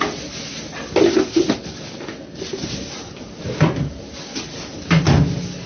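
A plastic container with its lid clattering as it is handled and set down inside a Samsung Smart Oven microwave. About five seconds in, the microwave door shuts with a solid knock.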